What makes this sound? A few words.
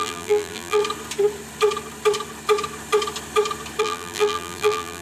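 diesel engine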